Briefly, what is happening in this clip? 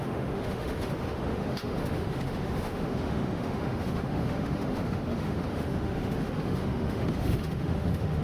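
Steady rushing airflow and engine noise inside an Airbus A321 cockpit on final approach.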